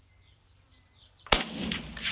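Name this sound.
rifle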